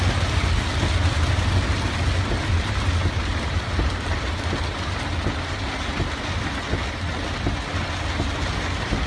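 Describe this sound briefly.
Steady low drone of a car's engine and tyres heard inside the cabin while driving slowly through floodwater, under a constant even hiss of water.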